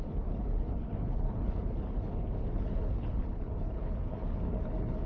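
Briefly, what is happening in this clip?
Steady road and tyre noise with the engine of a car cruising at highway speed, heard from inside the car.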